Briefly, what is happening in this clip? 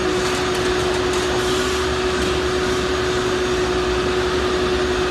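Steady machine hum holding one constant tone.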